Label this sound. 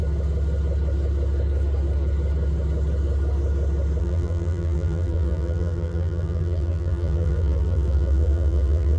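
boat engine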